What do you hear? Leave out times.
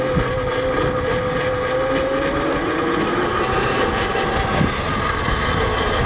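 Custom electric pit bike with a QS Motor 2000 W mid-drive under way, its motor giving a steady high whine over rushing wind and tyre noise.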